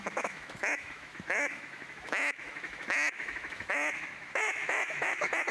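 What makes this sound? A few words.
duck call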